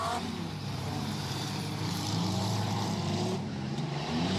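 Several stock street cars' engines revving hard together as a pack pulls away at a green-flag race start, their pitches overlapping and rising and falling as they accelerate.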